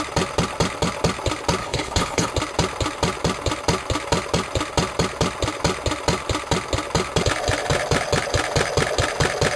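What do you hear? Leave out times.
A 1942 Lister D type single-cylinder stationary engine running steadily, with an even, regular beat of exhaust pulses.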